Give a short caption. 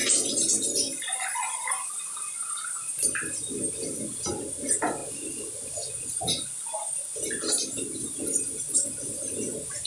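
Water splashing and trickling.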